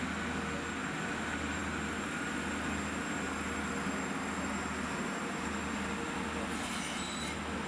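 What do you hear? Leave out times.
Transport for Wales diesel multiple unit moving away along the tracks, its engines and wheels running with a steady low rumble.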